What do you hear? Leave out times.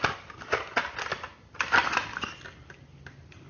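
Small hard plastic toy pieces being handled: taken out of a toy fridge and set down, clicking and rattling in irregular bursts with short pauses between.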